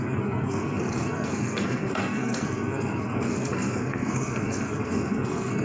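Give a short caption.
Chopped aromatics frying in oil in a nonstick frying pan, with a steady low hum and sizzle underneath. A wooden spatula stirs them and knocks sharply against the pan now and then.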